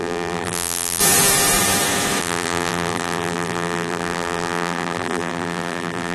Soundscapes > Urban
CDMX metro
a metro tren arrives and leave in Mexico city station
field-recording, metro, mexico